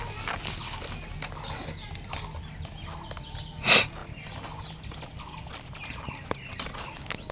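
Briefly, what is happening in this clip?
Light clicks and rustles of thin bamboo sticks and a plastic binding strip being handled and woven.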